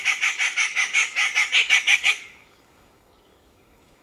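Rufous treepie calling: a rapid series of repeated notes, about five a second, that stops about two and a half seconds in.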